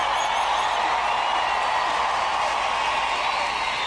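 Large stadium concert crowd screaming and cheering in a steady roar, with shrill individual screams and whistles gliding above it.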